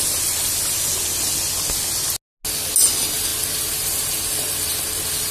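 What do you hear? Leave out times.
Bhakarwadi rolls deep-frying in hot oil in a kadhai over low-medium heat, a steady sizzle. A wire skimmer stirring through them gives a few sharp clicks against the pan.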